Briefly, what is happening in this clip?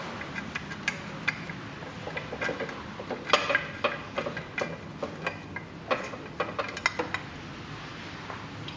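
Spanner and bolts clinking and knocking against steel as the bolts of a Chevrolet Lanos gearbox mount bracket are undone and the bracket is taken off. The clicks and knocks are scattered, some in quick runs.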